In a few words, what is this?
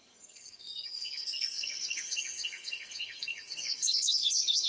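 songbird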